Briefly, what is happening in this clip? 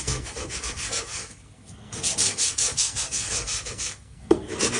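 Soft pastel being worked into textured pastel paper by hand.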